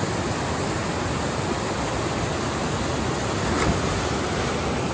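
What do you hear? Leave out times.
Rushing water with a steady, even rush that does not let up.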